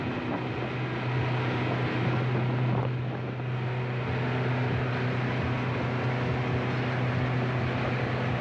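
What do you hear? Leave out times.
Motorboat running at speed: a steady low engine drone over the rush of water, with wind noise on the microphone.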